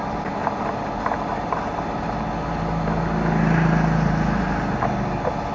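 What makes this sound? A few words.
popcorn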